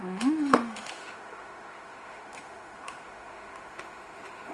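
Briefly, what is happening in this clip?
Metal fork clinking and scraping on a ceramic plate while cutting into a cream cake.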